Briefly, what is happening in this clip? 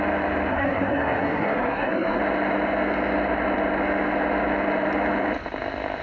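Radio hiss and static, loud and steady with a buzzing hum through it. The sound shifts abruptly several times, as when a radio is being tuned between stations.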